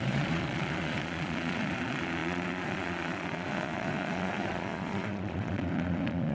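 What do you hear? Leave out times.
Ford Crown Victoria race cars' V8 engines running hard around an oval track, the engine notes rising and falling as the cars pass and the pack comes through.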